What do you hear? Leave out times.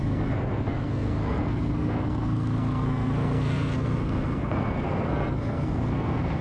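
Harley-Davidson Fat Boy V-twin engine built up to 117 cubic inches with a Screamin' Eagle Stage 4 kit, running steadily at cruising speed from the rider's seat, with wind noise on the microphone.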